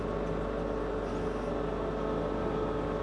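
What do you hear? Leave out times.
Kato compact track loader's diesel engine running steadily with a constant droning tone, under load as the machine pushes a bucketful of dirt and slate.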